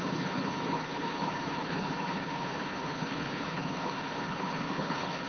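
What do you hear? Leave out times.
Tractor engine running steadily while driving a PTO-shaft-powered rear brush chopper over pruned orchard branches.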